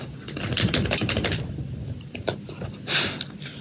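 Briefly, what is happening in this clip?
Rustling and scattered small clicks of hands stroking a dog's fur close to the microphone.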